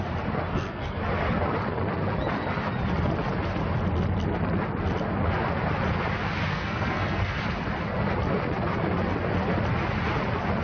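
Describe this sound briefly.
Vekoma steel roller coaster train running along the track, heard from a camera on the car: a steady, loud rumble of wheels on the rails mixed with wind buffeting the microphone.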